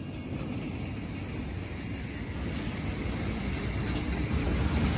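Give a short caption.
Diesel freight locomotive's multi-tone air horn blowing the grade-crossing signal.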